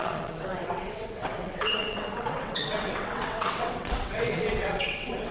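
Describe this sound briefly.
Table tennis balls struck by bats and bouncing on the tables, sharp irregular clicks from several rallies at once, many with a brief high ring, over indistinct chatter of voices in an echoing hall.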